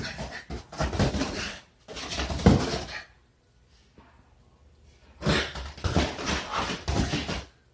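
Scuffling and thumps of a cat and a small dog play-fighting on a leather sofa. The noise comes in several bursts with short quiet pauses between them, and the sharpest thump falls about two and a half seconds in.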